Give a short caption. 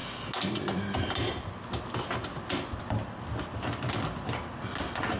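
Ratchet wrench with a 10 mm socket clicking in irregular runs as it backs out the screws holding a car's plastic underbody cover.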